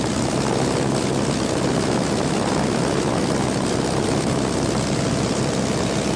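Light propeller plane's engine droning steadily, heard from inside the cabin.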